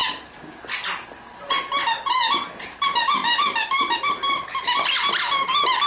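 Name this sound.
squeaky toy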